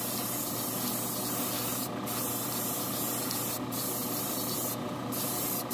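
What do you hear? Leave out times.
A small paint spray gun hissing in short on-off passes as it lays down a first coat of clear coat.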